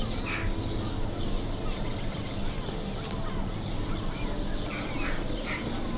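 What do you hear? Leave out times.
Birds calling outdoors.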